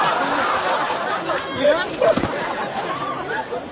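Several people talking over one another, unclear, with a single short knock a little past halfway.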